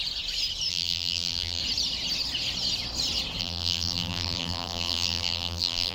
Überraschend viele Spatzen versammeln sich in Büschen und pflegen den geräuschvollen Austausch